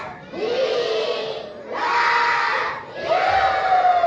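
A large group of children shouting together in repeated bursts, three shouts each about a second long with short breaks between them.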